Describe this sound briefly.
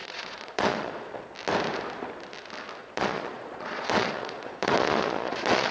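Aerial firework shells bursting.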